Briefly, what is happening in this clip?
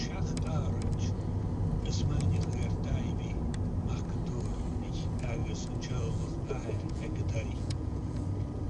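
Car engine and tyre noise heard from inside the cabin on a rough single-track road: a steady low rumble with the engine note dropping and rising again as the car drives on.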